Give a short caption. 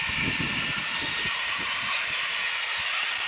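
Cordless drill running with a steady whine, spinning a 3M Trizact 3000-grit pad to wet-sand a plastic headlight lens.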